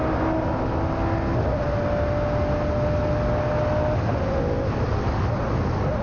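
Single-seater racing car engine running at high, fairly steady revs, its pitch holding for a couple of seconds and then shifting, over a heavy low rumble.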